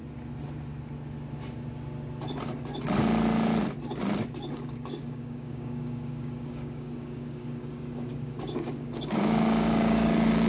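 Juki industrial single-needle sewing machine stitching a seat upholstery panel: its motor hums steadily, and it runs at speed in two bursts, a short one about three seconds in and a longer one near the end, with a few brief stitches in between.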